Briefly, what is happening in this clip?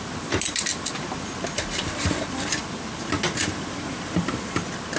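Scattered light clicks and taps of tiny screws and a precision screwdriver being handled and set down during small-camera disassembly.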